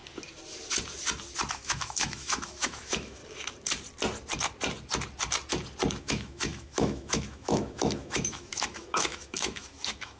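Kitchen knife chopping food on a cutting board, a steady run of sharp strokes about three a second.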